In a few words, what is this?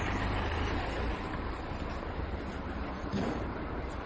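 vehicle engine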